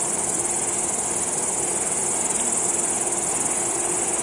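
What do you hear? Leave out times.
Crickets chirping steadily.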